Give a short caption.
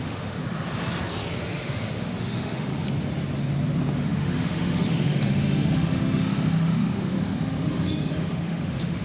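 Street traffic.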